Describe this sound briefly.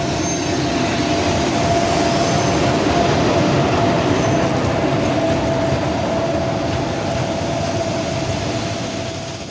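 ChS4 electric locomotive hauling a passenger train into a station.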